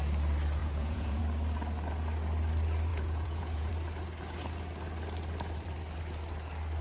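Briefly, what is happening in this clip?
Gauge 1 model train running along the garden track: a steady low rumble with an even hiss over it.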